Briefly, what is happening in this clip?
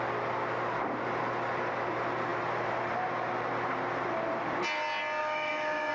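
Wide belt sander running while wood panels feed through on its conveyor: a steady machine hum with hiss and several steady tones.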